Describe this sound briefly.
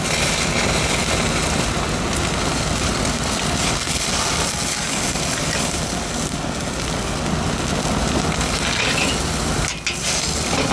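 Lump charcoal fire flaring in a charcoal chimney as fat from a searing porterhouse steak drips onto the coals.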